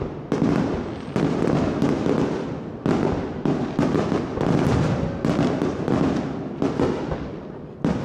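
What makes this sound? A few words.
fireworks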